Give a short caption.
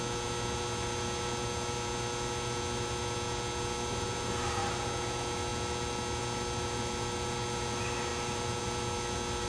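Steady electrical mains hum with several constant whining tones over a hiss, and a few faint, brief sounds now and then.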